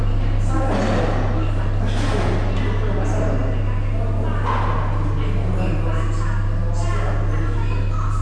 two guests talking and playing billiard at St.Mary's Band Club, Qrendi, Malta
(SD702, DPA4060)